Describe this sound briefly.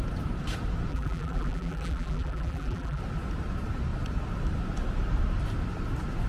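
City street ambience: a steady low rumble of traffic, with a faint steady high tone and a few light clicks.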